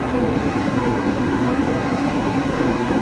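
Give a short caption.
Mercedes-Benz W124 being driven: a steady mix of engine and tyre-and-road noise, even in level throughout.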